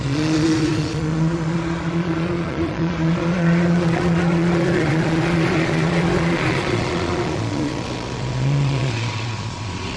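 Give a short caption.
UTV engines running hard under throttle, their pitch climbing, dipping and climbing again.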